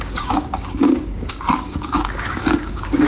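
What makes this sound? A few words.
ice chewing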